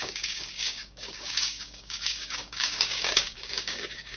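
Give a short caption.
A 160 latex modelling balloon being squeezed and twisted by hand as the air is pushed along it and small bubbles are twisted in: irregular rubbing and crinkling noises of the latex under the fingers.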